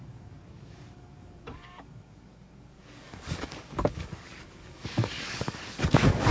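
Handling noise from a phone and its clip-on furry microphone being moved around a car interior: clicks and knocks, then loud rustling and thumps near the end as it brushes against the trim.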